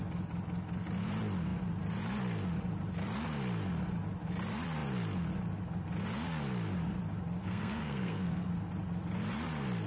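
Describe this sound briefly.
Custom double-cylinder motorcycle engine built from Honda Astrea Grand parts, running loudly at a steady idle.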